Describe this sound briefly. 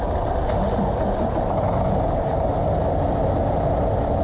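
Steady, loud rumble of a semi tractor's diesel engine as the truck pulls away, with a few engine tones that waver up and down.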